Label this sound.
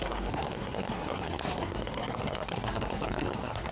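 rain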